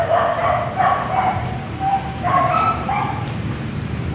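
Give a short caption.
A dog barking in repeated bouts, mixed with people's voices.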